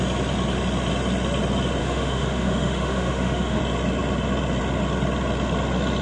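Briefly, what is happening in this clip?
Truck-mounted borewell drilling rig's engine running steadily.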